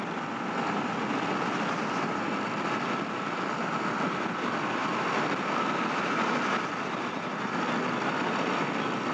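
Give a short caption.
Yamaha MT-15 motorcycle's single-cylinder engine running steadily at highway cruising speed, under a constant rush of wind over the microphone.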